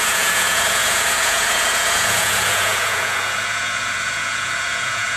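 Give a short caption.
Wood lathe running while a turned wooden bed leg is sanded by hand against the spinning wood, a steady hiss over the motor's hum.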